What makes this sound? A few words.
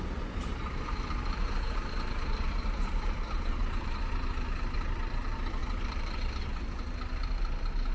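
vehicle engine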